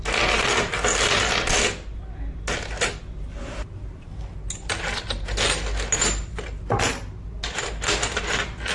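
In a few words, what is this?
ceramic dishes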